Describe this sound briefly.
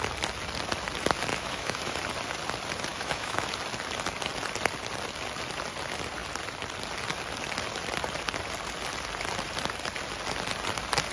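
Rain falling on a tent, heard from inside: a steady hiss of rain with many separate drops tapping on the fabric.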